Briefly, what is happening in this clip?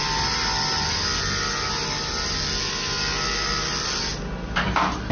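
Electric pet clippers fitted with a 4FC blade running steadily as they shave a poodle's body coat short.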